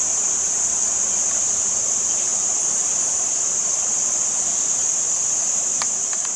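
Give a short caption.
Steady, high-pitched chorus of field insects, continuous and even throughout.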